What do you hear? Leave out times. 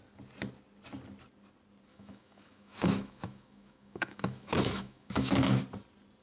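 Handling noise: irregular knocks, taps and rubbing.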